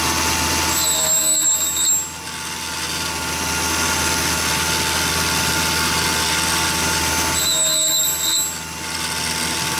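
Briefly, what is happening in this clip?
Electric motor of a shop-made four-facet drill bit grinder running, with its wheel grinding a drill bit: a steady whine over a low hum.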